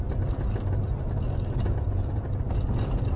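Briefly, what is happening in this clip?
Camper van engine and road noise heard from inside the cab while driving at a steady pace, a continuous low rumble.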